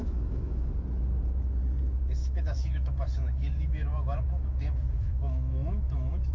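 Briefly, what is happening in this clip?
Car cabin noise.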